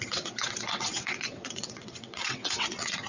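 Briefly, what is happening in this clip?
Thin plastic card sleeves and cellophane wrapping crinkling and crackling as trading cards are handled and a sealed wrapper is worked open: a string of short, irregular crackles and clicks.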